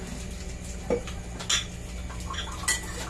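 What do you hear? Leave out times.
Spoons and forks clinking and scraping on dinner plates as people eat, a few sharp clinks.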